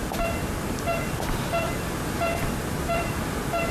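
Bedside patient monitor beeping faintly: a steady, even series of short, high beeps.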